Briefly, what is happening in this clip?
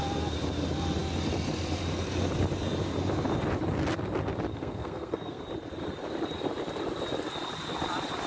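Motorcycle engines running and wind noise as the bikes ride along a road.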